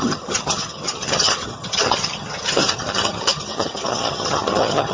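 Hand-pumped hydraulic engine hoist lifting an engine, a run of irregular metallic clicks and clanks, several a second, from the pump handle and boom as the load rises.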